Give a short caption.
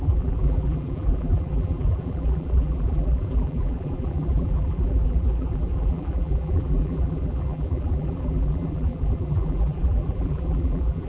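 Steady low rumble of a car driving along a street, heard from inside the cabin.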